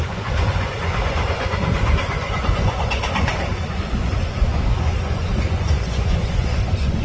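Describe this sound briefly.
A train passing close by on the rails.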